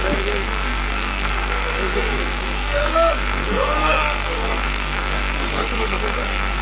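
Indistinct background talk from several people, over a steady electrical hum.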